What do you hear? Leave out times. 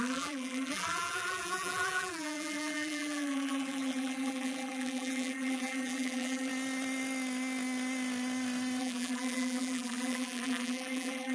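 Small two-stroke nitro glow engine of an RC monster truck running at a steady idle.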